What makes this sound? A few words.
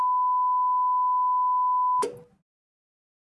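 TV test tone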